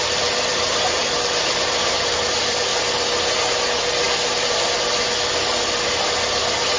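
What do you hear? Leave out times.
4x6 horizontal metal-cutting bandsaw running steadily, its 18-teeth-per-inch blade cutting through a bundle of 11-gauge square steel tubing: an even hiss of the blade over the motor's hum, with one steady tone.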